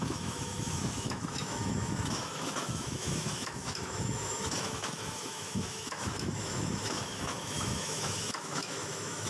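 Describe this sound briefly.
Automatic soap-wrapping machinery running: a steady mechanical din with frequent, irregular knocks and clacks.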